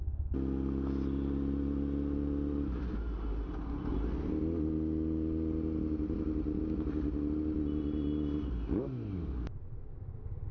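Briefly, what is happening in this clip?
Kawasaki Z900 inline-four engine heard from the rider's seat, revving up and easing off again and again at low town speeds.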